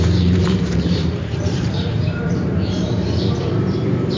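Small birds chirping in short repeated calls, over a steady low hum.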